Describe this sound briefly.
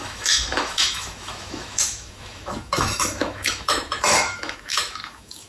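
Eating at a table: irregular clicks and clinks of a metal fork and spoon against a ceramic bowl, with chewing between.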